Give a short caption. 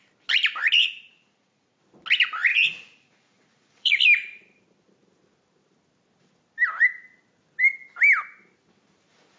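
Young cockatiel calling.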